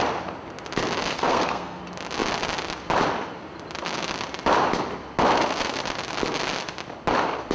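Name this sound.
firework cake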